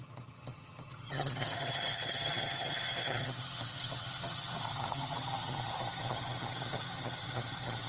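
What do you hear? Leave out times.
Jura Impressa S9 automatic espresso machine working through a cappuccino cycle. A low hum runs throughout.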